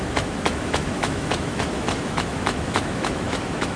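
Quick, even tapping, about four taps a second, in time with the legs flapping up and down in butterfly pose on a yoga mat.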